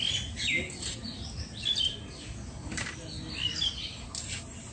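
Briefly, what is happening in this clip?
Small birds chirping intermittently and faintly, with soft clicks as capsicum is cut on a boti blade.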